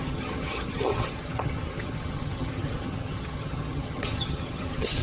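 Knife slicing raw chicken breast on a wooden cutting board, with a soft scrape and a few sharp taps of the blade on the wood, the loudest near the end.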